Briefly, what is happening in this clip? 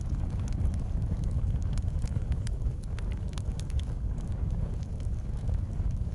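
Crackling fire: a steady low rumble of flames with irregular sharp crackles and pops scattered throughout.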